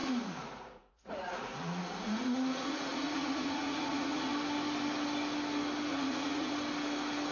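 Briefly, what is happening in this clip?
Vitamix blender motor puréeing chickpea hummus.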